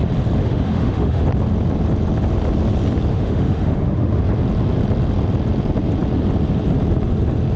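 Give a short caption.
Steady, loud drone of a moving vehicle, an engine hum under a rushing noise, unchanging throughout.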